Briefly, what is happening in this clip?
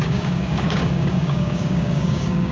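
Diesel engine of a piece of earthmoving equipment running steadily.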